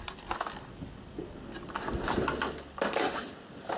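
Plastic cassette case handled in the hands: scattered light clicks and taps, with a louder double click about three seconds in as the case is set down on a cardboard record sleeve.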